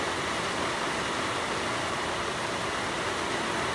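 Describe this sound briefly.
Heavy rain pouring down steadily, an even hiss that doesn't let up.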